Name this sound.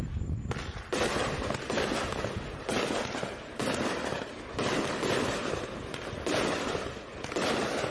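fireworks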